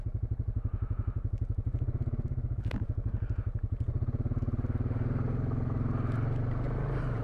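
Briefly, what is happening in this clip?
ATV engine running at low throttle with a steady, even putter.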